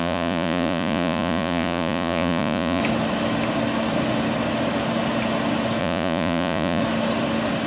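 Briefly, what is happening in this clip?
Steady mechanical hum with a constant low tone, unchanging throughout, with a few faint clicks.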